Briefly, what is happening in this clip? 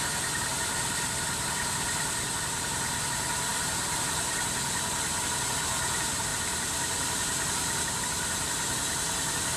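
CNC milling machine's end mill cutting a metal T-piece under flood coolant: a steady machining whine over the hiss of coolant spray.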